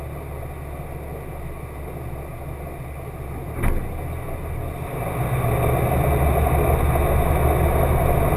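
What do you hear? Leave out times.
A 1995 Jeep Wrangler YJ's engine idling, heard muffled through a GoPro waterproof housing.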